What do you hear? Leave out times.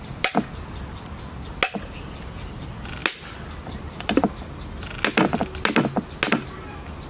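Cleaver striking a whole mature coconut held in the hand.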